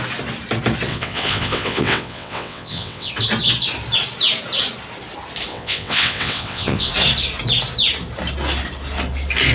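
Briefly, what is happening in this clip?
Soapy sponge scrubbing and rubbing on the plastic tub and lids of a twin-tub washing machine, with scattered brief knocks.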